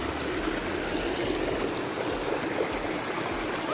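Shallow mountain stream flowing and splashing over rocks, a steady wash of water noise.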